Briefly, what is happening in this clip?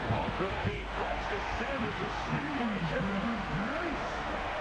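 Basketball arena game sound: many crowd and player voices mixed together, with a ball bouncing on the hardwood court during live play.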